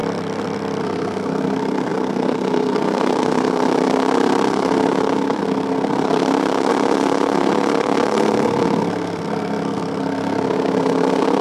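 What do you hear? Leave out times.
Triumph Bonneville Scrambler 900's 900cc parallel-twin engine running through an aftermarket "VW pipes" exhaust while riding.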